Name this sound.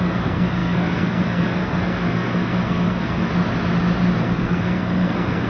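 background noise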